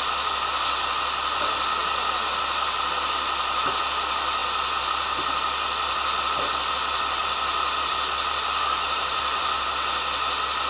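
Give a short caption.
KiHa 47 diesel railcar's engine idling steadily while the train stands still, heard from inside the carriage as an even, unchanging hum.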